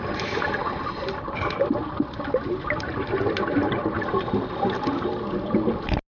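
Muffled underwater sound through a camera housing: a scuba diver's exhaled bubbles gurgling, with scattered clicks. A sharp click about five and a half seconds in, then the sound cuts out briefly.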